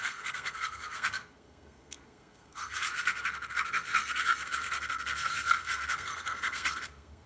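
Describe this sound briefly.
Metal dip-pen nib scratching across tracing paper as the script is written in ink.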